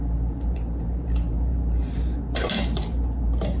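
Small handling sounds of foam cups and felt-tip markers on a wooden table: a few faint clicks and one louder brief scuffle a little past halfway, over a low steady hum.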